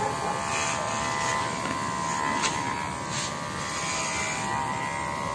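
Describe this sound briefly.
Baorun P2 cordless pet clipper buzzing steadily as it clips a dog's thick coat.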